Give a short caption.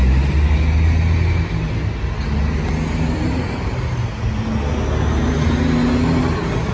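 Steady low hum of an engine running, with uneven low rumble swelling and fading several times.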